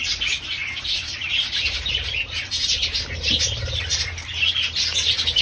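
Budgerigar chirping: a steady run of short, high chirps.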